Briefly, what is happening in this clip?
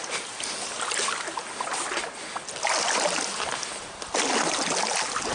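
Canoe paddle strokes in calm water.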